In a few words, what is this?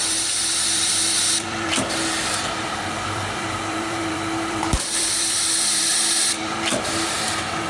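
stud welder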